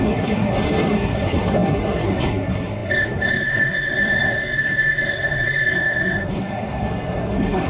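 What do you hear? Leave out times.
Manx Electric Railway tram car running along the line, heard from inside its wooden saloon: a steady rumble of wheels and running gear with a low hum.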